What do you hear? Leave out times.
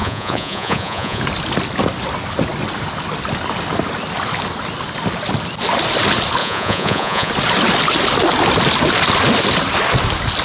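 Water splashing and rushing around a packraft as it is paddled along a river, with short splashes from the paddle strokes.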